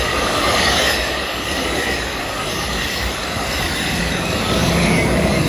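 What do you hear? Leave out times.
NJ Transit multilevel commuter train, pushed by an ALP-45DP locomotive, passing at speed.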